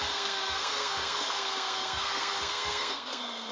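Plunge router running at full speed with a steady high whine while its straight bit routes into plywood. About three seconds in it cuts off, and the motor winds down with a falling whine.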